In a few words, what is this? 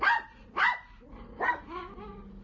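dog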